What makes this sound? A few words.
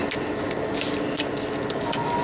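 handling noise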